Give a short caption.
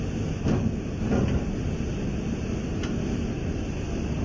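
Hitachi ZX350 excavator's diesel engine running steadily under work as the boom lowers the bucket into a sand pile.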